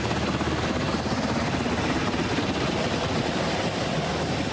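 Fire department rescue helicopter hovering, its rotor chop steady and unbroken.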